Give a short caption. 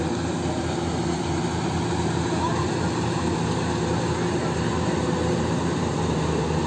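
Yanmar AW70GV rice combine harvester running steadily as it cuts standing rice: its diesel engine and threshing machinery make a dense, even drone.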